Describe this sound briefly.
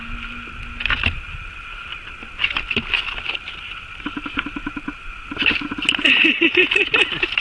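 A cardboard box being handled with a mole inside: scattered knocks and scrapes of cardboard as hands reach in, with a few brief low murmurs from a person's voice.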